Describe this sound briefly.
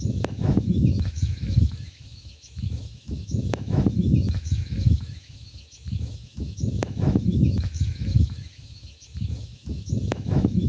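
Wind buffeting the microphone in irregular gusts, a low rumble that rises and falls, with a few faint bird chirps above it.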